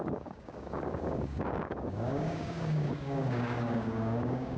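Sports-coupe engine revving hard as the car accelerates away inside a tunnel. About two seconds in, the engine note comes up and climbs, then dips slightly and holds steady until near the end.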